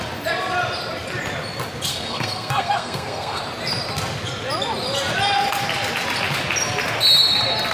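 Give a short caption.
Basketball game in a large, echoing gym: a basketball bouncing on the hardwood floor amid the untranscribed voices of players and onlookers.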